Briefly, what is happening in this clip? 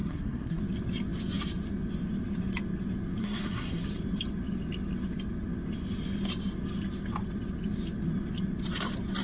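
A person chewing a mouthful of cheeseburger, with scattered small mouth clicks, over a steady low hum in the car cabin.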